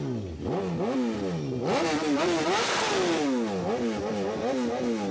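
Sport motorcycle's engine revved repeatedly by blipping the throttle, its pitch climbing and dropping again about eight times, with quick back-to-back blips in the middle. The sound cuts off suddenly at the end.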